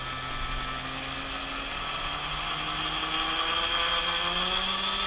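Homebuilt pulse motor (neodymium magnet rotor spun by two coils on a Hall-effect MOSFET circuit) running with no load, its whirring hum rising slowly and steadily in pitch as the pulse width modulator is turned up and the rotor speeds up, over a steady high whine.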